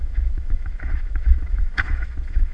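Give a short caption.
Mountain bike descending a rocky trail at speed: steady wind rumble on the helmet microphone with tyres rattling over loose stones, and a few sharp knocks as the bike hits rocks.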